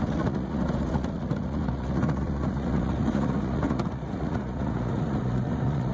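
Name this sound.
golf cart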